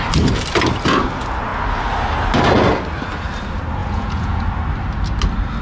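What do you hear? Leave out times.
Sledgehammer blows on washing-machine and dishwasher parts.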